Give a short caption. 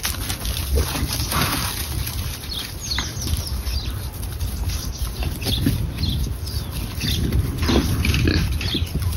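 Kunekune pigs, sows and piglets, grunting quietly in short sounds scattered through.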